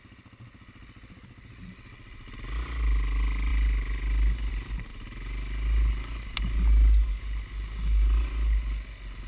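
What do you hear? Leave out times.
Trail motorcycle running as it rides a rough singletrack.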